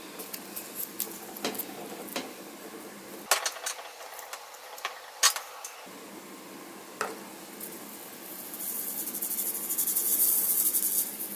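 Scattered light clicks and taps as a bent copper pipe is handled, then, about eight and a half seconds in, a high hiss lasting a few seconds as the packing sand pours out of the pipe into a paper cup.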